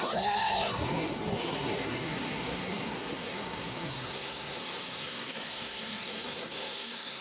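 A person's short cry about half a second in, then a steady rushing noise of a rain-soaked slope giving way: soil and debris sliding down, mixed with running rainwater.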